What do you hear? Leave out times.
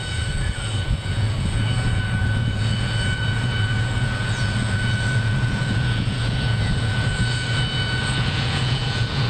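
Boeing 717's rear-mounted Rolls-Royce BR715 turbofans running at ground idle with a steady whine during pushback.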